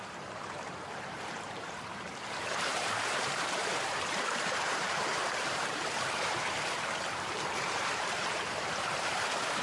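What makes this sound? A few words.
wind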